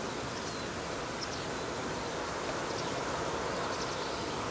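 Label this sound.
ambience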